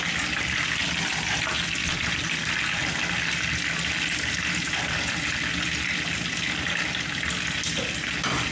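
Breaded clams frying in hot vegetable oil in a pan: a steady sizzling and crackling. A couple of sharp clicks come near the end.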